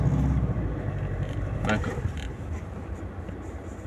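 Low rumble of a car moving off at walking pace, heard from inside the cabin. It is strongest in the first second and a half, then fades to a quieter running sound.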